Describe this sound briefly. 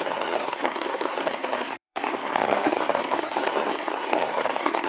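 Heavy rain falling steadily on grass and leaves, a dense even hiss.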